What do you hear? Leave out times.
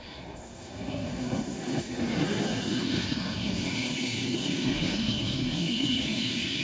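Intercity passenger train running past close by on the platform track.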